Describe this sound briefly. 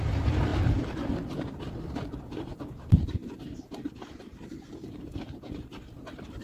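Milk simmering in a large metal kadhai over a wood fire, stirred with a long metal ladle: scattered light clicks and scrapes over a low rumbling background.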